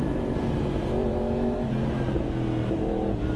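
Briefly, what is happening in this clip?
2018 Yamaha R1's crossplane inline-four engine under way, its pitch climbing and dropping repeatedly as it pulls through the gears and backs off.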